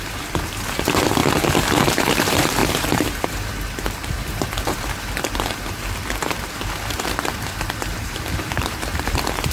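Light rain: drops pattering on the leaves of a garden shrub. There is a denser spell of pattering about a second in that lasts a couple of seconds, then scattered single drips.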